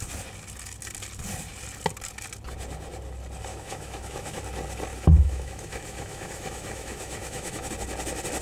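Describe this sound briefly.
Dry iron oxide pigment and chalk pebbles being crushed and sifted into powder: crackling, crumbling and scraping.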